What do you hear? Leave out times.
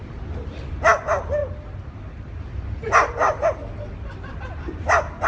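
Sulphur-crested cockatoo calling.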